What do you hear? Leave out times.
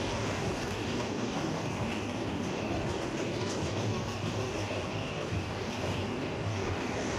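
Cars of a CSX intermodal freight train rolling steadily past on the rails.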